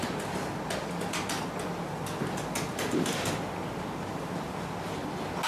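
Small clicks and taps of a whiteboard marker being handled in a quiet room, with a single sharper clack near the end.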